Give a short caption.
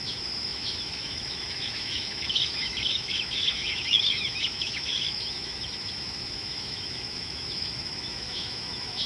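Bush ambience: a steady, high-pitched insect trill with birds chirping over it. The chirping comes in two busier bouts, and one bird gives a series of short, rising whistles.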